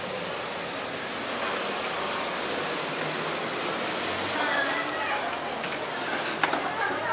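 Steady outdoor street noise with faint, indistinct voices about halfway through.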